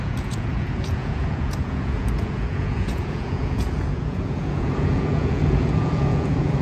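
Steady low rumble of vehicle noise, with a few faint footstep-like clicks on wet pavement in the first half.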